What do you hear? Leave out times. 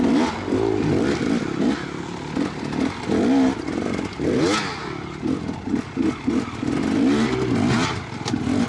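Enduro dirt-bike engine revving up and down with the throttle, heard close up from on the bike as it is ridden, with occasional sharp knocks and clatter.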